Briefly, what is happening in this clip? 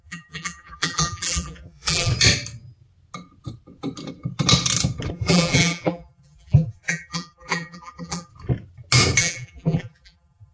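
A power driver runs in three short bursts, snugging the oil cooler's screws on a Mercedes M272 engine.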